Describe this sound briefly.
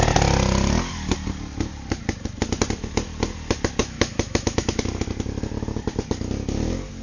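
Trials motorcycle engines revving up and down in short bursts, their pitch rising and falling repeatedly as the bikes pick their way over rocks.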